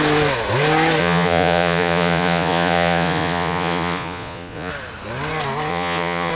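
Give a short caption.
Two-stroke gas string trimmer running at high revs while edging grass along a sidewalk.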